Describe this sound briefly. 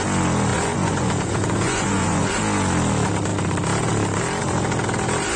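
Yamaha LC135 single-cylinder four-stroke engine with a 65 mm bore upgrade, running through an open AHM M3 exhaust. It idles.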